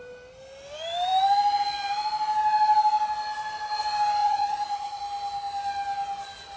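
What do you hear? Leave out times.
Electric ducted fan of a radio-controlled Su-35 model jet whining in flight.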